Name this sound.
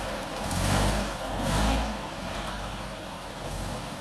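truck engine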